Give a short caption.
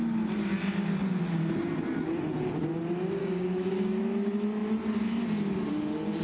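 Engines of two small hatchback race cars running hard, side by side. The pitch falls several times as they lift and brake into corners and climbs again as they accelerate out.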